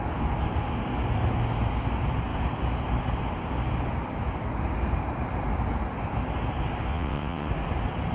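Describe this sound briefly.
Insects chirping in the trees in a steady, evenly repeating high-pitched rhythm, over a low, steady rumble.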